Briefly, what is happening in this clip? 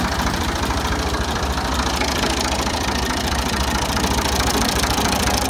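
Ford 2000 tractor's diesel engine running steadily.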